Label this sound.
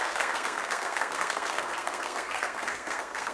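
applause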